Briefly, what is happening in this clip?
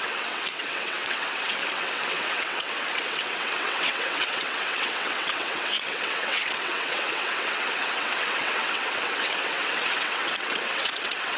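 Shallow mountain stream running over stones: a steady, even rush of water, with a few faint clicks.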